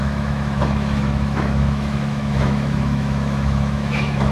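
Diesel engine of the truck working the concrete pour, running steadily at a constant pitch: an even low hum that holds throughout.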